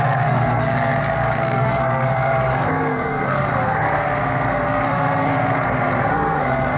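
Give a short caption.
Quadcopter motors and propellers whining steadily. The pitch wavers up and down as the throttle changes in flight.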